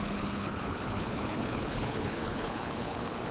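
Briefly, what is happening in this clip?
Model aircraft's motor and propeller picked up by a camera mounted on board: a steady hum whose pitch shifts slightly now and then as the throttle changes, under constant wind rush.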